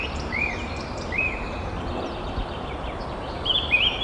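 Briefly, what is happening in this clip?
Several songbirds singing, short high chirping and trilling phrases overlapping one another over a faint steady background hiss.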